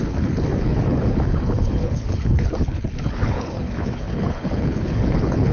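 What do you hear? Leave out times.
Mountain bike ridden fast down a dirt jump trail, heard from a camera on the rider: wind rushing over the microphone, tyre noise on the dirt, and frequent rattling knocks from the bike over bumps and landings.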